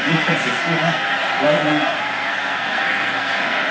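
Steady stadium crowd noise from a college football game, heard through a TV broadcast, with a play-by-play commentator's voice over it in the first couple of seconds.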